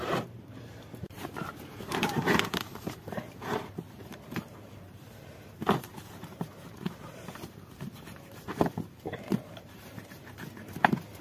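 Feathers being pulled by hand from slaughtered chicken carcasses over a plastic basin: irregular rustling and soft tearing, with scattered sharper snaps.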